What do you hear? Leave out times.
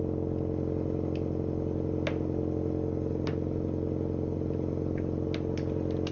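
Steady mechanical hum of laboratory equipment.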